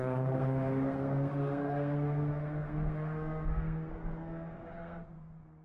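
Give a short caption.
Perodua Myvi Gen3's four-cylinder engine through a Max Racing R500-MY aftermarket muffler (with a 4-1 stainless extractor and intake upgrade), revved in several quick blips.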